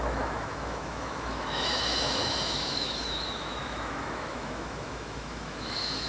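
A woman's long breaths out, one about one and a half seconds in and another starting near the end, each lasting about two seconds, in time with slow resistance-band bicycle crunches.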